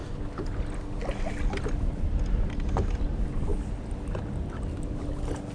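Water lapping and splashing against the side of a bass boat, with low wind rumble and scattered small clicks. A faint hum comes and goes underneath.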